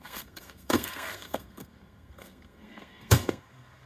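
Paper rustling as a spiral-bound manual's pages are handled about a second in, then a single loud knock of something bumping or being set down near the end.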